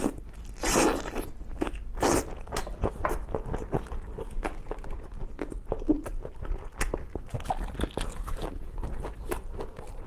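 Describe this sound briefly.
Close-up eating sounds of fried chicken: crunchy bites and chewing in irregular clicks, with a few louder crunches.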